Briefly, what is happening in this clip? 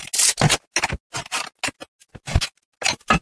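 A tape measure and a steel channel handled on a steel workbench: scattered clicks, taps and light scrapes, some with a short metallic ring.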